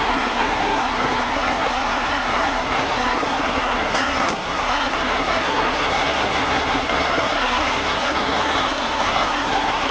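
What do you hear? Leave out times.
2016 Peterbilt 389 truck tractor's diesel engine idling steadily.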